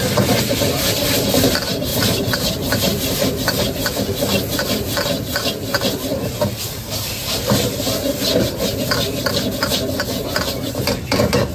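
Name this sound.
wok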